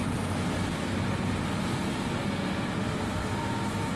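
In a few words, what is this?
fire truck siren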